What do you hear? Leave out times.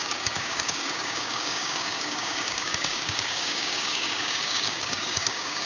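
G-scale model train rolling along outdoor track, heard from on board the caboose: a steady whirring of wheels and drive with a faint steady whine.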